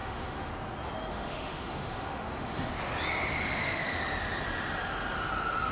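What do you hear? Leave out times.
JR West 223-series electric train creeping into the platform: a steady low rumble.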